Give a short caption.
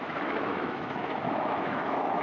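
A Sikorsky S-92 search-and-rescue helicopter flying a display.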